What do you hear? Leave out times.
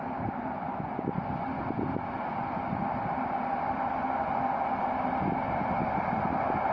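DR class 118 (V180) twin-engined diesel-hydraulic locomotive running as it approaches, growing steadily louder, under heavy wind noise on the microphone.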